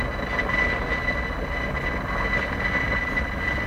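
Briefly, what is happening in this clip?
London Overground Class 378 electric train arriving and running slowly along the platform, a steady low rumble with a thin, steady high whine over it.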